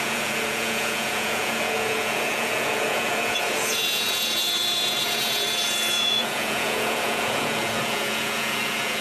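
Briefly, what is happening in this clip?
CNC router spindle running steadily while a small cutter mills holes in a brass plate under a coolant stream.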